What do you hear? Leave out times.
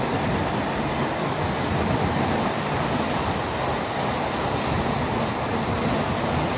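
Small waves of a calm sea washing ashore.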